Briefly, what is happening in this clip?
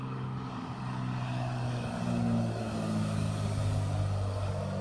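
Grumman Widgeon twin-engine amphibian flying low past.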